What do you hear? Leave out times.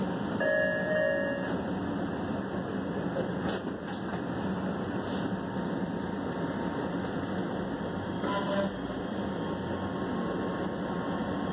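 Metro Red Line subway train running at speed through a tunnel, a steady rumble of wheels on rails heard from inside the car. Two brief high-pitched tones rise above it.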